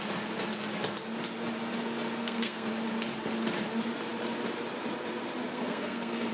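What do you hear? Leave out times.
Vitamix blender running on a thick, icy smoothie while the tamper is pushed down into the jar, with many sharp knocks from ice and the tamper against the container.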